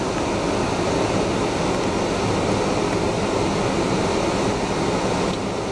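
Steady rushing noise over a low engine hum, heard from inside a four-wheel-drive vehicle on a flooded mud trail.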